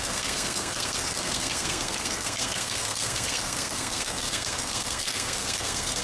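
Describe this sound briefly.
Heavy rain falling: a steady, dense hiss of drops, with individual drop hits ticking through it.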